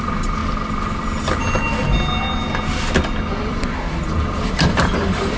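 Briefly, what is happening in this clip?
Glass passenger lift running with a steady hum, its doors sliding open.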